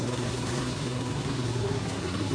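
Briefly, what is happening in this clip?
Gravely 8163-B garden tractor engine running steadily at idle, warming up shortly after a cold start in the snow.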